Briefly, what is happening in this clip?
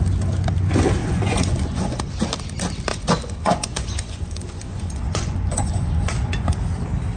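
Crackling and sharp clicks of burning wood embers being raked and shovelled with a metal shovel in an open brick stove, over a steady low rumble.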